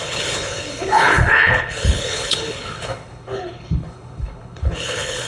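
Small electric motors of toy remote-control bumper cars whirring as they drive across a hardwood floor, with a few short low knocks and one sharp click about two and a half seconds in.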